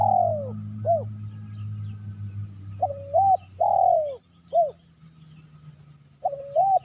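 Spotted dove (tekukur) cooing: three phrases about three seconds apart, each a short double note, a long falling coo and a short closing note. A low rumble underneath fades out about halfway through.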